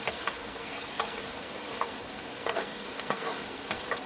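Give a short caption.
Sundae bokkeum (Korean blood sausage and pork offal) sizzling in a hot pan as it is stir-fried, with a spatula clicking and scraping against the metal many times over. A steady hum runs underneath.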